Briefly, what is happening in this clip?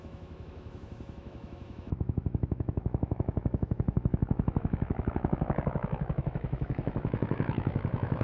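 Firefighting helicopter with a water bucket slung beneath, its rotor chopping steadily.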